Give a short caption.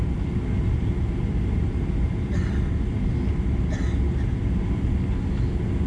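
Cabin noise inside a Boeing 767-300 taxiing on the ground: a steady low rumble of the jet engines at low power.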